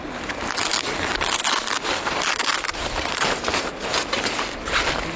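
Dark fabric storage case rustling and crinkling as hands pull it off a folding wire grill, with many short scraping and crackling strokes.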